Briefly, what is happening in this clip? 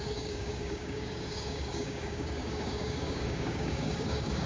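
Tank cars of a freight train rolling past: a steady rumble of steel wheels on rail, with regular clatter over rail joints and a faint steady wheel squeal.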